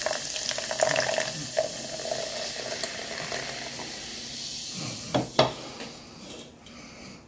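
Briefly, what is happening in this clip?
Energy drink poured from a can into a plastic shaker cup.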